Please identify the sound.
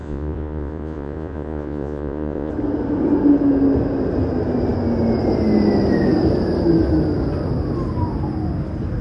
Sound effects > Vehicles
Tram sound
Tram arrival and departure sequences including door chimes and wheel squeal. Wet city acoustics with light rain and passing cars. Recorded at Sammonaukio (17:00-18:00) using iPhone 15 Pro onboard mics. No post-processing applied.
15, city, iPhone, light, mics, Pro, rain, Tram